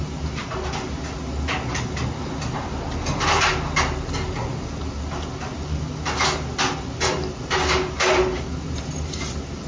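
A fork clinking and scraping on a ceramic plate in scattered short knocks, most of them in the second half, over a steady low hum.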